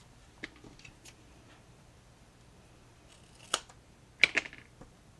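Scissors snipping and trimming the seam allowance of a sewn vinyl dart to reduce bulk: a few faint clicks, then several sharp snips about three and a half to four and a half seconds in.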